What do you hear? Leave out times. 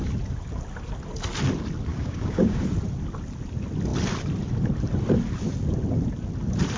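Llaüt rowing boat being rowed at a steady stroke.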